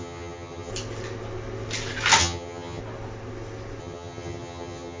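A steady low hum, a short click about a second in, and a brief scraping rustle a little after two seconds in as a spring-steel flex plate with a textured PEI surface is lifted off the 3D printer's magnetic base.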